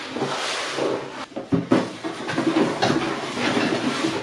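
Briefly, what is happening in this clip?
Cardboard box and plastic packaging rustling and scraping as a box is opened and a white metal mesh basket drawer is unpacked from its wrapping.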